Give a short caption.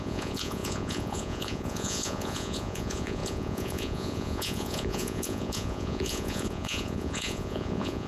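Close-miked chewing and biting of chicken curry and butter naan eaten by hand, with many irregular wet smacks and clicks.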